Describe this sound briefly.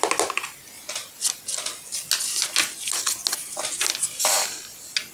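Light clicks and taps of small painting tools being handled on a tabletop.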